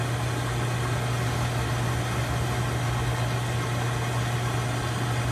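Hot tub circulation pump motor running with a steady low hum and no change.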